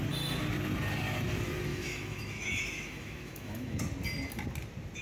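A motor vehicle's engine running and passing by, with a few light clinks of bowls and utensils in the second half.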